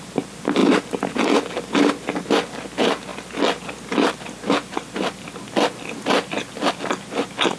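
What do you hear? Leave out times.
Close-miked biting and chewing of a thick milk chocolate bar with Oreo cookie filling: a long run of sharp crunches and clicks, thinning out briefly a couple of times.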